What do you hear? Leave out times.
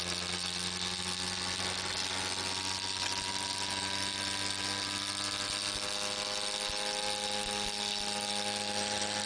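Miniature vertical steam engine running fast under steam, making a steady high buzz of rapid exhaust beats.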